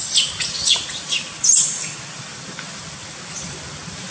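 Baby macaque giving a quick run of about six high-pitched squeaks in the first two seconds, each one falling in pitch.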